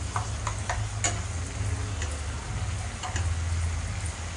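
Tomato and chilli masala sizzling faintly in oil in a kadai, with a few light clicks of a steel spatula against the pan over a low steady hum.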